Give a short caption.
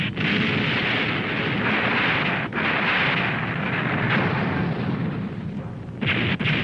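Special-effects explosions: a long run of blasts following one after another.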